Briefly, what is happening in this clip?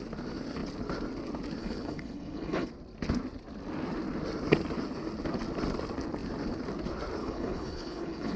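Mountain bike rolling fast over a dirt trail: tyre and frame rumble with wind buffeting the body-mounted camera.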